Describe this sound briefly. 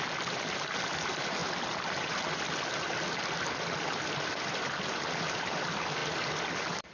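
Shallow mountain stream running fast over rocks.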